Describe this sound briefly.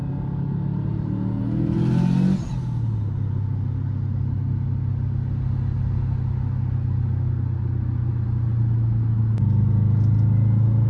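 Big-turbo Subaru WRX's turbocharged flat-four engine under way.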